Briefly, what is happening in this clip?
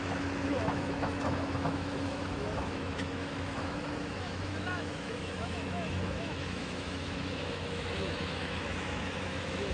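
Doosan tracked excavator's diesel engine running steadily at a construction site.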